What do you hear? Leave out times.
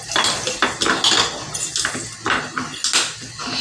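Hand-held metal lemon squeezer clicking and clinking as lemon halves are loaded and pressed over a small glass jar.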